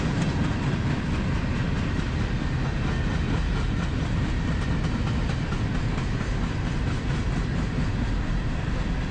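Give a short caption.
Freight train's boxcars rolling past: a steady rumble of steel wheels on the rails, with clickety-clack.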